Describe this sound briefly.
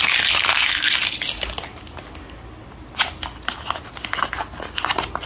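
Chocolate-bar wrappers crinkling and tearing as they are handled and opened, among them a KitKat's plastic wrapper with a foil lining. The crackling comes in irregular bursts.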